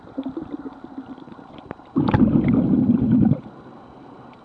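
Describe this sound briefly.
Muffled underwater water noise picked up by a submerged camera, with faint scattered clicks.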